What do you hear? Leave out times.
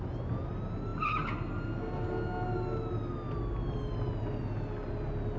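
Emergency-vehicle siren wailing in a slow rise and fall of pitch over a steady low rumble.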